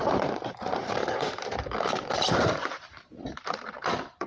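Cardboard and plastic packaging being handled and opened by hand: irregular rustling with sharp clicks, a distinct click a little over a second in and a louder stretch of rustling around two and a half seconds.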